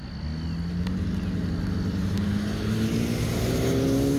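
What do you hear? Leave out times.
Passing road traffic. A vehicle accelerates.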